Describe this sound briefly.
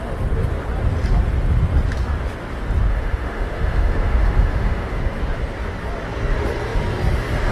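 Street ambience with a low traffic rumble and passers-by talking.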